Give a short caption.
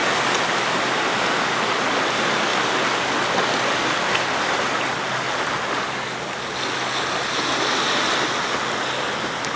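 Ocean surf washing on a rocky shoreline.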